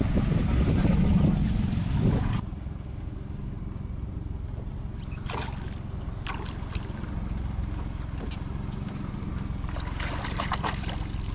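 A hooked fish splashing at the surface beside a small boat, with a dense run of splashes near the end, over a steady low hum. A louder rush of noise cuts off suddenly about two and a half seconds in.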